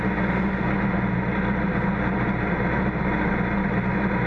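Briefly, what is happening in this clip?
Small sprint race car engine idling.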